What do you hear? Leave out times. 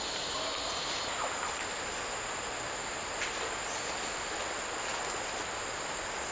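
Tropical forest insects: a steady, high-pitched buzzing chorus.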